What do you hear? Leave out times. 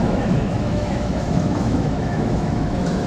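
Blower of an enclosed wind booth running steadily, a continuous rush of air with paper pieces whirling and fluttering inside the clear walls, and a steady whine coming and going above it.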